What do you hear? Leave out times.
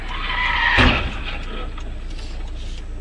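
Car road noise, a steady low rumble.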